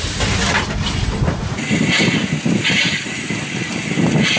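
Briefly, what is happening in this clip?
Inside a steam locomotive's cab: a steady hiss of steam with the rattle of the running engine.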